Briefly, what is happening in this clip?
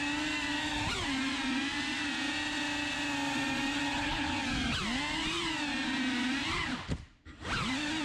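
Cinewhoop FPV drone's ducted propellers and motors buzzing, the pitch dipping and rising as the throttle changes.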